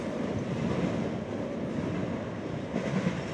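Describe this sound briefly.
Double-stack intermodal container cars rolling past, their wheels clattering over the rail joints.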